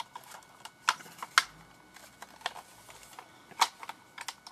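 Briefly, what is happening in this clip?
Irregular sharp clicks and light knocks from handling an airsoft G3 replica and pulling back and folding out its detachable bipod.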